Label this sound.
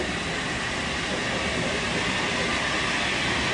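steam locomotive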